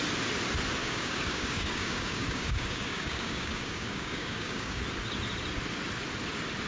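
Steady outdoor background hiss, with one short high chirp and a couple of low knocks about two and a half seconds in.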